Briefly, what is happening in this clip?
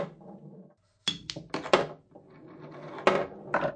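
Bar billiards balls struck with a cue: after a short silence, a long run of sharp clicks as cue meets ball and ball meets ball, knocks against the cushions and thunks as balls drop into the holes, with a low rumble of balls rolling between the strikes.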